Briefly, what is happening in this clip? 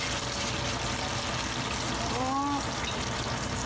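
Coconut cream being poured into a stainless steel pan of simmering pork, over a steady low simmer.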